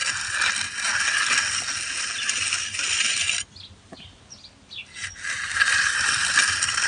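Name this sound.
concrete edger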